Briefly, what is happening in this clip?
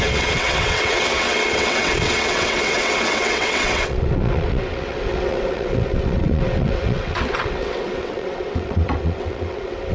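Gasless flux-core wire welding with a STAHLWERK MIG 135 M IGBT welder.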